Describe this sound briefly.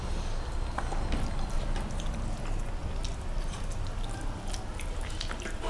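Fingers mixing and squeezing soft, wet, starchy boiled rice (fena bhat) on plastic plates: many small wet squishes and drip-like clicks.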